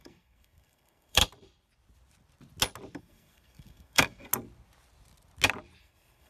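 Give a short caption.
Hammer driving a long nail into a wooden timber.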